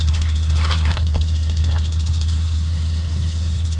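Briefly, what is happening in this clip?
Hanging file folders and a paper journal being handled and shifted in a bag.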